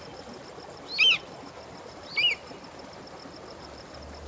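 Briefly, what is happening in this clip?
A bird calling: about nine short, sharp calls that sweep downward in pitch, some in quick pairs, spread out with gaps between them.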